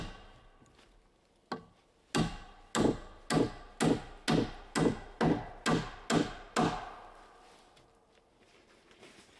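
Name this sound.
wood knocking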